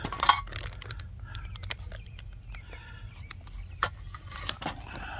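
Scattered small clicks and crinkling rustles of hands peeling the casing off a deer salami over a plastic bag.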